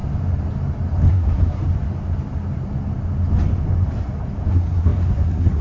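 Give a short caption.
Osaka Metro Nanko Port Town Line (New Tram) rubber-tyred automated train running along its elevated concrete guideway, heard from inside the car.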